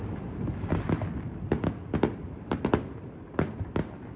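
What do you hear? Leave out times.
Aerial fireworks shells launching and bursting in a dense, irregular string of bangs and booms that comes in bunched volleys of several shots at a time.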